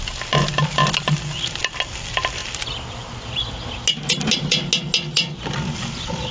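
Diced onions scraped into a hot cast-iron Dutch oven and stirred with a wooden spoon, sizzling faintly in the fat left from browning beef. Utensils knock against the pot, with a quick run of about eight sharp taps a little past halfway.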